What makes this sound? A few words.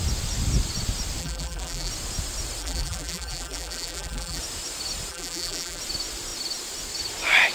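insect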